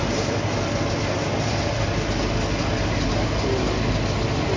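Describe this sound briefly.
Steady low mechanical hum, like an engine or motor running, under a constant background noise.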